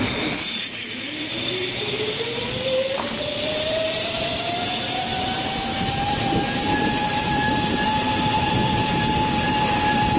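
Zipline trolley pulleys running along a steel cable as a rider slides down: a whine that rises in pitch as the trolley gathers speed, holds level, then begins to drop near the end, over a steady rushing noise.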